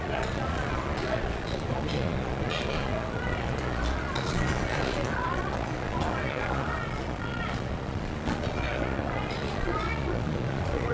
Ln., Minxiang St., Zhonghe Dist., New Taipei City - Walking in the traditional market
Walking in the traditional market, Traffic Sound
Zoom H4n